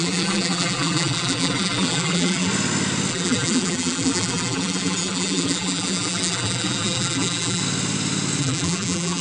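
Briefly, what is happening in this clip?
Riding lawn mower's engine running steadily while mowing, its pitch wavering slightly.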